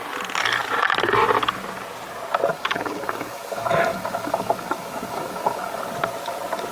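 Underwater sound picked up through a camera housing on a speargun: water rushing past in two brief swishes, the louder about a second in, with scattered faint clicks and knocks.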